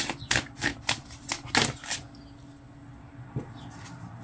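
A deck of tarot cards being shuffled by hand: a quick run of sharp card clicks for about two seconds, then a few faint taps.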